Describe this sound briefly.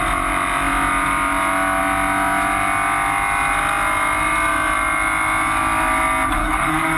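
Porsche 944 race car's four-cylinder engine heard from inside the cabin, under load on track, its note climbing slowly in pitch through a long pull.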